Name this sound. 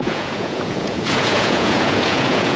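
sea waves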